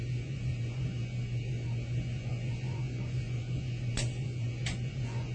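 Steady low hum with a faint hiss, broken by two sharp clicks under a second apart a little past halfway.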